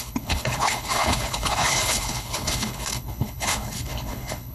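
Hands opening a small cardboard box and handling the foam packing inside: cardboard flaps rustling and scraping, with irregular light clicks and taps.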